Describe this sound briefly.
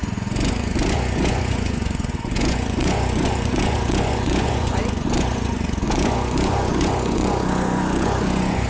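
Takata 7.5 hp four-stroke gasoline engine with a geared, diagonal output shaft, running loudly and steadily.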